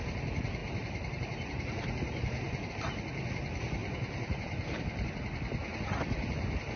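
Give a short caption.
An engine runs steadily at idle.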